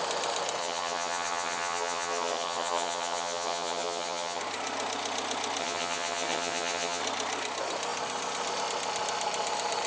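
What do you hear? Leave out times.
Car engine running cold with a rapid ticking clatter from inside the engine, on an engine that is also using oil.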